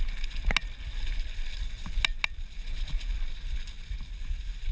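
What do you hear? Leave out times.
Mountain bike rolling fast down a rough leaf-covered trail: steady wind rumble on the microphone with frequent sharp clicks and rattles from the bike jolting over roots and bumps.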